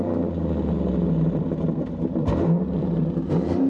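A pickup truck's V8 engine running steadily, its pitch shifting about two and a half seconds in and again a second later, with a couple of brief knocks.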